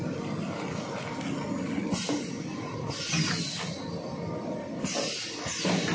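Pneumatic cylinders on a toilet-paper roll bagging machine hissing out air in short bursts, about four times, as the pusher shoves a 30-roll pack into its plastic bag. The machine runs steadily underneath.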